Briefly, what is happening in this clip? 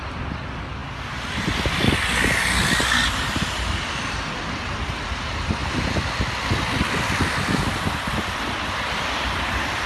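Road traffic on a busy city street: a steady hum of cars and heavier vehicles, with several louder vehicle passes swelling and fading.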